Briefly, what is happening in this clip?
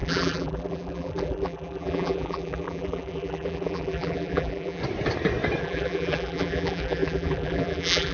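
Narrow-gauge steam train passing close by.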